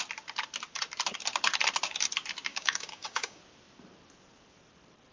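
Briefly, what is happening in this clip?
Computer keyboard typing.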